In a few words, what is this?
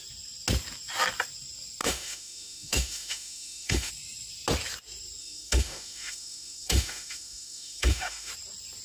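chopping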